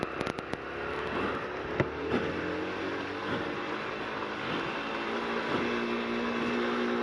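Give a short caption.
Yamaha YBR Factor 125's single-cylinder four-stroke engine pulling away.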